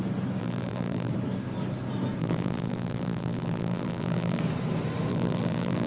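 Heavy truck's engine idling, a steady low hum that holds even throughout.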